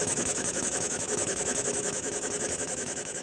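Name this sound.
scratching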